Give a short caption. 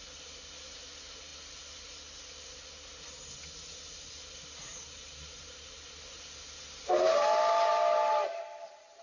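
Steam locomotive hissing steadily as it vents steam.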